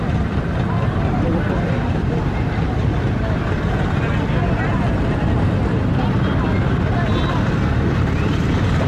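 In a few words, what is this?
ambient noise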